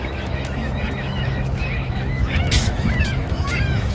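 Several birds calling, short overlapping chirping and squealing calls that bend up and down in pitch, over a steady low rumble. There is one brief sharp noise near the middle.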